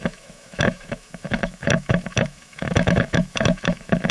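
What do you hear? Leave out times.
Downhill mountain bike clattering over a rough dirt trail: dense runs of rapid knocks and rattles from the bike's chain, frame and suspension, with a few short smoother stretches between.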